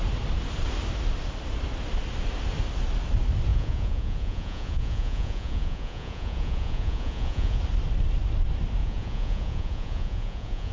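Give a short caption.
Rough surf breaking and churning along a seawall, with strong wind buffeting the microphone as a heavy, fluctuating low rumble.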